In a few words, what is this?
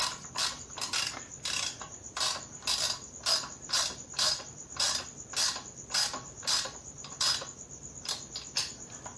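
ratchet wrench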